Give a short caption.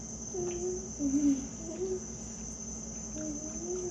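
A steady high-pitched cricket trill runs throughout.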